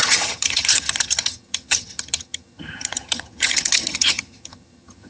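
Tissue paper and plastic packaging crinkling and rustling as a hand rummages through a box of small craft supplies. The crinkling comes in two spells, the first at the start and the second around three and a half seconds in, with a few light clicks between.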